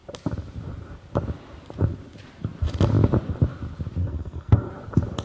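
Handheld microphone handling noise: about ten irregular thumps and knocks as the mic is picked up and passed along.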